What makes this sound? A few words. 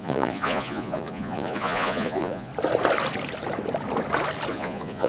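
paddle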